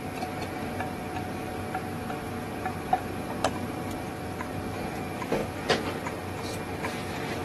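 Small gamma Stirling engine running on the heat of a mug of hot water, its piston and crank linkage giving a faint tick about twice a second as the flywheel turns. A few louder knocks come from hands settling the engine's metal base on the mug about two and a half and five and a half seconds in.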